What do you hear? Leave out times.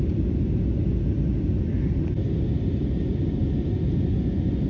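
Airliner cabin noise in flight: the steady low rumble of the engines and rushing air, heard inside the passenger cabin.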